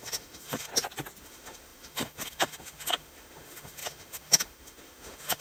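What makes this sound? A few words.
stylus and keyboard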